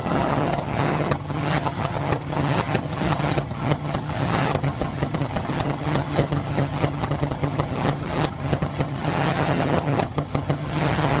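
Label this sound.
fireworks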